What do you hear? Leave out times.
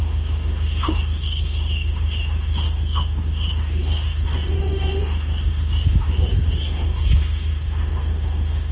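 Outdoor ambience.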